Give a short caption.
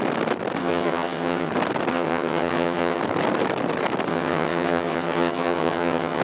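Steady rush of tyre and wind noise from a car driving along a road, with no engine note or other event standing out.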